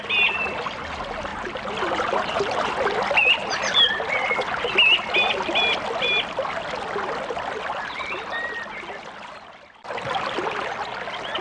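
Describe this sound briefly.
Flowing river water, an even rushing hiss, with birds chirping over it in quick repeated calls.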